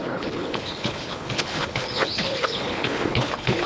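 Birds chirping faintly, with soft, irregular scratches and ticks of a wide paintbrush working Mod Podge over the resin drills of a diamond painting.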